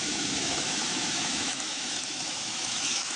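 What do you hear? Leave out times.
N-gauge model Keihan electric train running on canted curved track: a steady rattle of wheels on the rails with motor hum.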